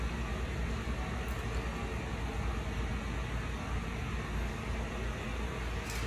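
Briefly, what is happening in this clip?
Steady room tone: a continuous low rumble with a faint hiss, like ventilation or air-conditioning noise, with no distinct events.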